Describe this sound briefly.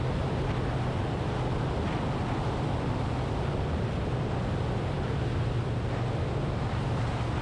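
Motorcycle engine running at a steady cruise, a constant low hum under loud, even wind rush on the microphone.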